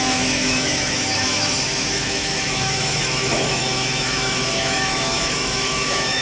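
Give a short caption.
Woodworking production-line machinery, the tenoning machines among it, running steadily: a constant mix of motor hum and whine at several pitches over a high hiss.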